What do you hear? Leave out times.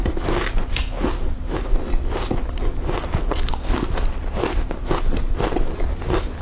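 Powdery ice dusted with matcha powder being crunched and chewed in the mouth, a dense run of crisp crackling crunches. A gloved hand digs into the ice in the bowl.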